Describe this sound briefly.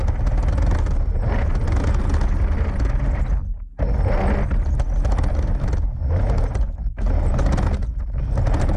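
Steady mechanical rumble of a 3D-printed RC tank's drive motors and tracks as it drives over grass, picked up by its onboard camera.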